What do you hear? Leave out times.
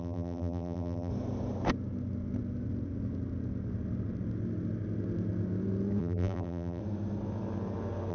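Sport bike engine running under way, heard from the moving motorcycle.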